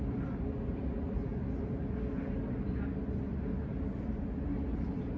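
Steady rumble of a Sydney Trains Waratah A set electric double-deck train running, heard inside the passenger carriage.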